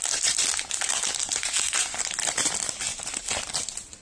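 Foil wrapper of a trading-card pack crinkling and tearing as it is pulled open by hand, a dense crackle that thins out over the last second or so.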